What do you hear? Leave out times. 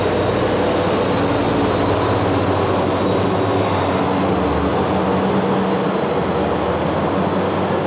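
JR Central HC85 series hybrid diesel train pulling slowly past along the platform, its engine running under a steady, loud rumble of wheels and running gear.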